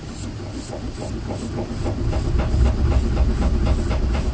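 A knife scratching the surface of a leather-hard clay slab in quick repeated strokes, about five a second: the slab is being scored so it can be joined to the next one. Faint at first, louder about two seconds in.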